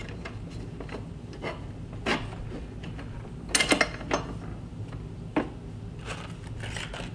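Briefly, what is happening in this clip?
Irregular metal clicks and light clanks as steel TV wall-mount brackets and their crossbar are handled and fitted together, over a low steady hum.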